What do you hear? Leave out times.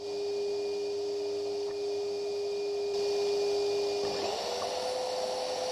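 Bosch electric hand planer, mounted upside down, running with a vacuum dust-extraction hose attached.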